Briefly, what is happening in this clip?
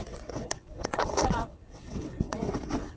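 Sharp clinks and scrapes of steel plates, pots and serving utensils as food is dished out, in irregular short knocks and brief scraping bursts, with faint voices in the background.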